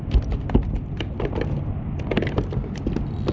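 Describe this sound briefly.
Steady low wind rumble on the microphone.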